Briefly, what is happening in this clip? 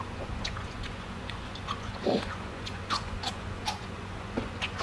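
Close-up chewing and biting: a person eating raw beef with crunchy fresh vegetables.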